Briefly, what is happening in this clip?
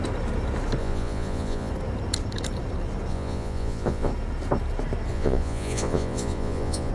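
Scattered light clicks and small metallic taps of two screws being turned in by hand with a small tool to fix a quiver bracket to a crossbow frame, over a low steady hum.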